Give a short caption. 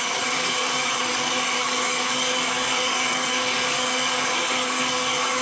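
Electric countertop blender running steadily as it blends mango lassi made with mango, yogurt, milk and ice.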